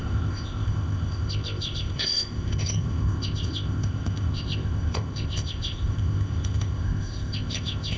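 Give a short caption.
Small birds chirping in short repeated bursts.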